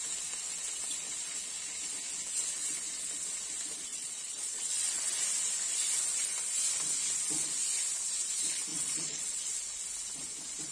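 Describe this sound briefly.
Hot oil in a kadai, with scattered crackling pops from panch phoron and green chillies frying.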